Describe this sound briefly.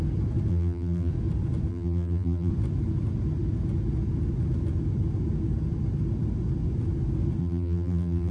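Boeing 777-300ER's GE90-115B jet engines running at high takeoff thrust: a loud, steady low rumble with a faint hum, unchanging throughout.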